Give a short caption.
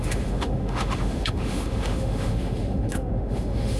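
Eating a fast-food sandwich from a paper wrapper.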